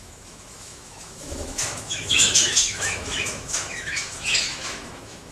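A bird's wings flapping in a fluttering flurry that starts about one and a half seconds in and lasts about three seconds.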